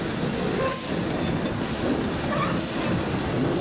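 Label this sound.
steam locomotive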